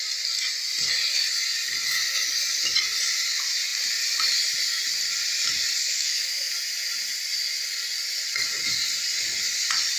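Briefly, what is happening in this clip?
Butter sizzling with chicken pieces in a metal pot on the stove. The sizzle is a steady hiss, with small knocks and scrapes now and then from a metal spoon stirring against the pot.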